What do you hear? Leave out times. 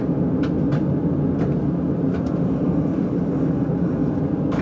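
Steady rumble of a commuter electric train running on the rails, heard from inside the carriage, with a few faint clicks.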